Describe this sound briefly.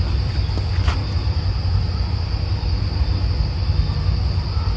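Steady high-pitched drone of forest insects, one unbroken tone throughout, with scattered faint clicks and rustles.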